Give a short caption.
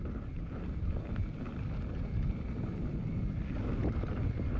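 Wind buffeting an action camera's microphone over the rumble and rattle of a mountain bike descending a dirt trail at speed, with frequent knocks from the bike hitting bumps.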